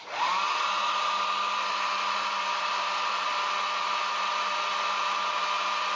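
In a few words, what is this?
hair dryer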